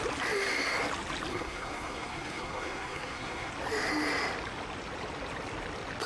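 Hot-spring water trickling steadily, with two soft sighs from a girl soaking in it, about half a second in and again about three and a half seconds in. A voice starts speaking near the end.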